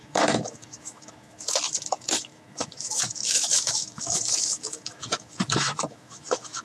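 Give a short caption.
Cellophane shrink-wrap being torn and peeled off a trading card box, with crackly, crinkling rustles.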